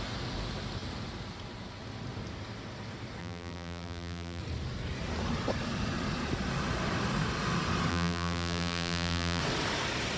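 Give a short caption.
Ryko Soft Gloss Max automatic car wash spraying water over a car, heard from inside the cabin as a steady hiss that swells, dips and swells again.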